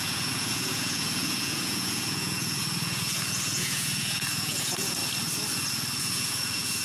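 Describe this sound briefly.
Outdoor background ambience: a steady low rumble with two thin, steady high-pitched tones over it and faint indistinct voices.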